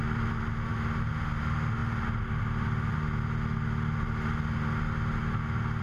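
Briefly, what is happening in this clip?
Luscombe light aircraft's piston engine and propeller running steadily in flight, a constant even drone.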